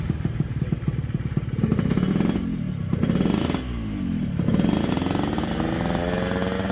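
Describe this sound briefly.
Yamaha RX-King's 135 cc single-cylinder two-stroke engine revving.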